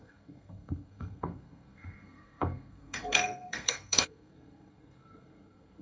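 Steel spoon clinking against a dish: a quick run of sharp ringing clinks about three and a half seconds in, after a few soft taps of the spoon as oil is spread on the eggplant.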